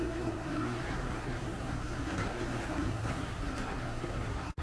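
Electric garage door opener raising a sectional garage door: a steady motor hum and rumble with a few light clicks from the door moving along its tracks. It stops abruptly near the end.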